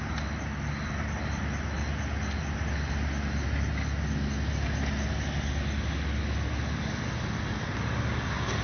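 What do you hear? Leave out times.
A steady low engine hum with a little background noise.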